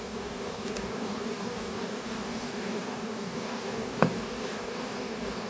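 A honeybee swarm buzzing in a steady, dense hum as it is being moved from a tree branch into a nucleus hive. A single short knock about four seconds in.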